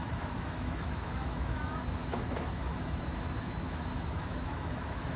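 Steady background din of a busy street market: indistinct crowd chatter over a constant low rumble, with a couple of faint clicks about two seconds in.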